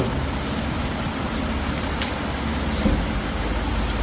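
Steady background noise with a low hum and faint, indistinct voices, and a light click about two seconds in.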